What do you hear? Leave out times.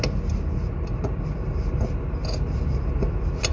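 Irregular metallic clinks and taps of bolts and hand tools being handled at a car's engine mount.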